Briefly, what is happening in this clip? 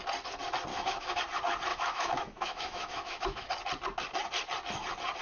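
Hand-held round file rasping back and forth in a tight metal pin hole in the tank's suspension, in rapid strokes, enlarging the bore so the pin goes through loose.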